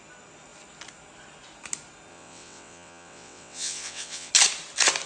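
A few faint clicks of trading cards being handled, then a foil booster-pack wrapper crinkling and tearing open in a quick run of sharp crackles over the last two seconds.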